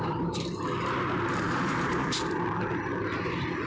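Loud, steady rush of passing road traffic on a highway.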